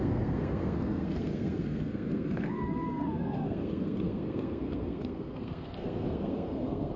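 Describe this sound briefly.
Wind buffeting the microphone over breaking surf, a steady rough noise.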